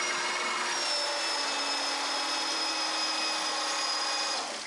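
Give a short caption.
Cordless power drill driving a 3D-printed gear pump submerged in a bathtub. It runs with a steady high whine in three stretches.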